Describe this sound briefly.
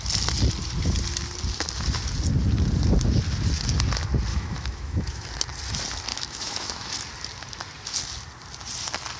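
Footsteps crunching through dry grass and loose stony ground, with scattered crackles and rustles.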